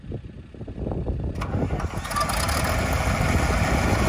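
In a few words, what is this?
tractor engine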